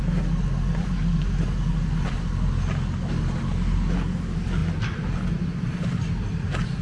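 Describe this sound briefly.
Steady low rumble of a diesel engine running at a distance, from a backhoe loader working on the dug-up road.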